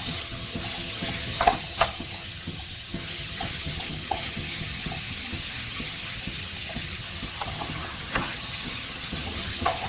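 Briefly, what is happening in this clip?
Cubes of seasoned beef tenderloin sizzling in hot oil in a pan on high heat, stirred with a spatula that knocks and scrapes against the pan now and then.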